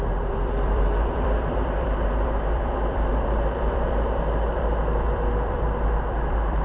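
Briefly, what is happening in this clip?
A car driving along, heard from inside the cabin: steady engine and road rumble with a faint drifting hum.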